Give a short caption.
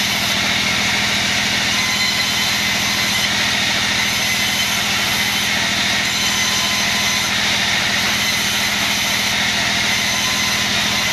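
Band sawmill running steadily, its blade ripping kenanga wood boards fed through by hand.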